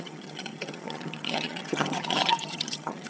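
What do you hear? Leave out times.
Lake water splashing and dripping from a landing net as it is lifted out of the water with a bass in it, with a few small clicks and knocks of handling.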